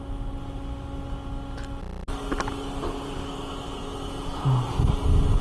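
Steady electrical hum of shop room tone, interrupted by an abrupt edit cut partway through, with a few low thumps near the end.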